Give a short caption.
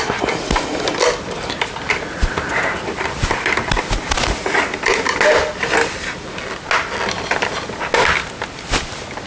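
Irregular clicks, taps and knocks as a small screwdriver works the last Torx screws out of an iMac G4's base and the white plastic dome housing is gripped and pulled apart.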